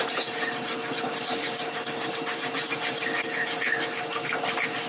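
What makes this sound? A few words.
cloth rubbing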